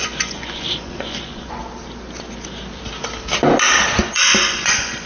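A metal madeleine tin knocked several times against a wooden counter, with a brief rattle between the knocks, to shake off excess flour from its buttered shells. Only light handling clicks come before the knocks start, a little over halfway in.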